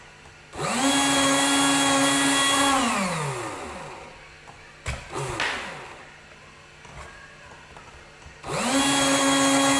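Electric drill mounted in a homemade bench jig, switched on twice: each time its motor spins up, runs steadily for about two seconds, then winds down. A couple of sharp knocks come between the two runs.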